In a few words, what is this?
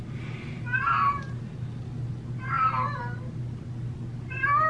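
cat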